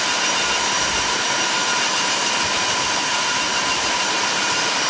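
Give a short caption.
Hot-air tool blowing steadily: an even rushing hiss with a steady whine, heating a circuit board to soften the glue under a chip.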